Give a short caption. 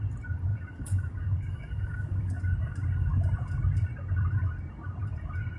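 A car driving on a highway, heard from inside the cabin: a steady low rumble of engine and road noise.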